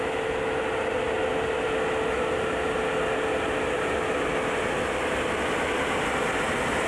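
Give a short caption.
Electric locomotive and its passenger coaches running past, with a steady whine from the locomotive over the noise of wheels on rails.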